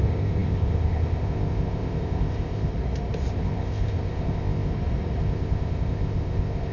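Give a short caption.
Steady running sound inside a BM 72 electric multiple unit: a continuous low rumble from the wheels, running gear and traction motors, with faint steady motor tones above it.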